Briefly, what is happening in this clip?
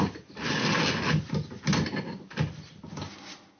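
Irregular metal clicks, knocks and short scrapes as a turned steel bar is set into a lathe's chuck and tightened with a chuck key.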